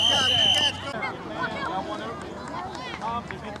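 A referee's whistle blown in one long, steady, high blast that stops about a second in, with people's voices chattering throughout.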